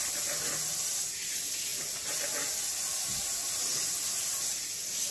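Kitchen faucet running steadily into a stainless steel sink, with potatoes being rinsed under the stream.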